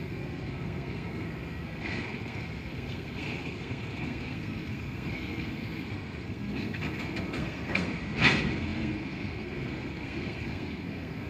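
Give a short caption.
Union Pacific freight train's autorack and covered hopper cars rolling steadily past on the track, with a continuous rumble and rattle of wheels.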